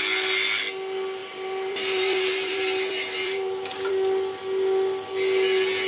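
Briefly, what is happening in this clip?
Table saw running steadily while its blade cuts across a row of wooden slats, making a series of shallow cross-cuts.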